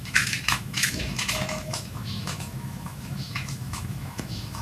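Parakeet chicks making raspy begging calls while being hand-fed: an irregular string of short, scratchy cheeps, with a few faint short peeps between them.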